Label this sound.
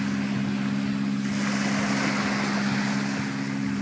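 sea waves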